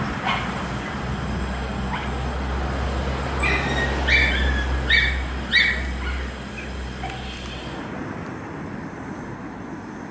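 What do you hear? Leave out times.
Two small narrow-gauge saddle-tank steam locomotives working a train of vintage carriages out of the station: a steady hiss of steam with a low rumble.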